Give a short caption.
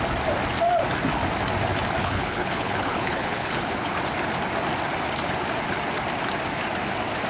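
Steady rain falling.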